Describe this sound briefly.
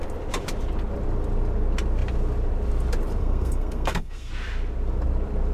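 Semi truck's diesel engine running as the truck creeps along at low speed, heard from inside the cab.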